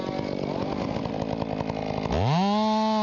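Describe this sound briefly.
Large gas chainsaw cutting into a redwood trunk.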